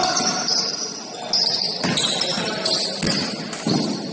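A basketball bouncing on a court several times, with short high-pitched squeaks in between.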